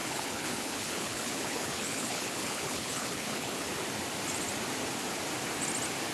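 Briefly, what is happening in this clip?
Steady rush of a waterfall and a stream cascading over rocks, with small birds chirping now and then over it.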